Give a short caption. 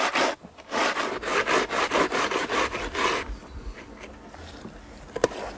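Raw potatoes being grated by hand on a grater for starch-making.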